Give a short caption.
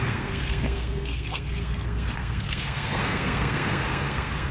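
Small waves breaking and washing up a sandy beach.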